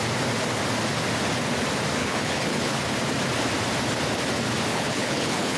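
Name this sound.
waterfall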